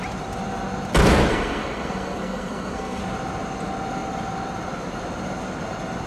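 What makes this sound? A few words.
bang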